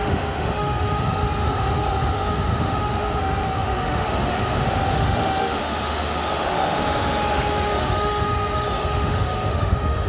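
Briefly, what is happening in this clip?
Green Field Crop King 120 crawler combine harvester's 120 HP engine running steadily under load with a constant whine as the machine turns on its tracks.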